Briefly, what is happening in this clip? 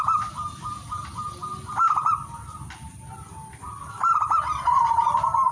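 Zebra dove (perkutut) cooing.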